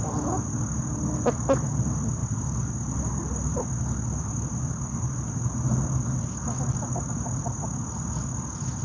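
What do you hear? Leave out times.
Foraging hens clucking softly now and then, over a steady high insect trill.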